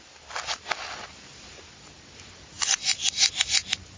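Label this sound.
makeup scraping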